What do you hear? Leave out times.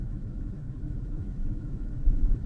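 Low, uneven background rumble with a faint steady high tone above it.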